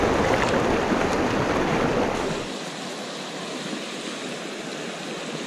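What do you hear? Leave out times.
Mountain trout creek running over rocks: a steady wash of moving water.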